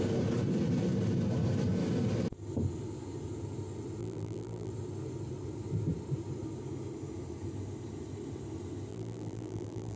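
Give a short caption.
Malabar Express passenger train running along the rails: a steady low rumble, broken by three abrupt cuts.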